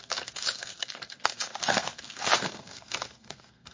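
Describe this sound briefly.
Cellophane wrapper of a Mosaic football trading-card cello pack crinkling as it is torn open by hand.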